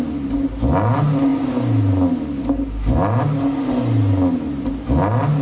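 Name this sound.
car exhaust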